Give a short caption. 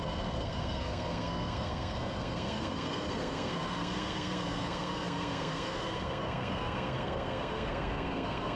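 Onboard sound of a 410 sprint car's 410-cubic-inch V8 running hard at racing speed, its pitch rising and falling through the laps.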